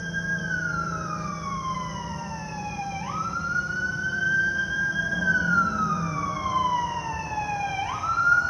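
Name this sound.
siren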